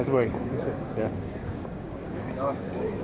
Oude Kerk, Amsterdam - Oude Kerk “Hey Ronnie, is that the Dam Square?”, Amsterdam